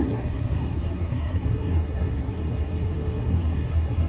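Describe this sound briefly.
Metal cover door of a residential breaker panel being handled.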